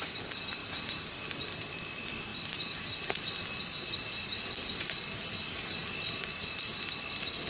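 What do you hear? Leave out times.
Insects chirping, likely crickets: a steady high-pitched trill with repeated runs of rapid chirps just below it, over scattered sharp clicks and crackles.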